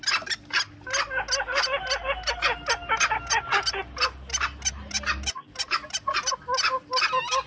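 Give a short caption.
Green junglefowl lure recording.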